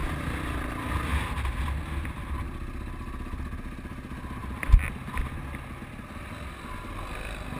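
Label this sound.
dirt bike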